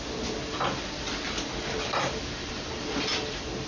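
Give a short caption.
A cooking utensil knocking and scraping against a frying pan as chopped onions are stirred, giving several sharp knocks at irregular intervals over a steady low hum.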